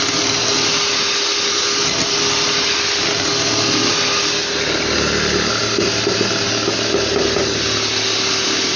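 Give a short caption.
Electric hand mixer running steadily, its beaters whisking cake batter in a glass bowl, with a steady motor hum.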